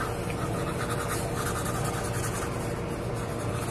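Pencil sketching lightly on paper, soft scratchy strokes over a steady low hum.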